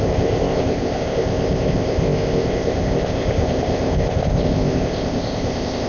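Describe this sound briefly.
A 24-volt modified Power Wheels ride-on car driving steadily: a constant rolling rumble from its wheels on the path, with a faint steady whine from its electric drive motors and gearboxes.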